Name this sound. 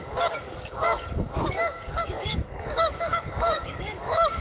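goose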